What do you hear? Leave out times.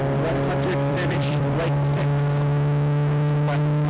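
VW Jetta Mk2 race car's engine heard from inside the cabin, held at steady high revs with sharp knocks and rattles throughout.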